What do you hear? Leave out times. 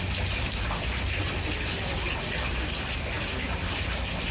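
Steady summer rain falling, a dense patter of drops over a low rumble.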